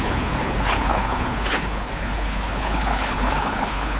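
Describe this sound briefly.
Street traffic noise.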